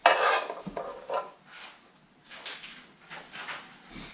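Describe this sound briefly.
Metal spatula scraping across an electric skillet.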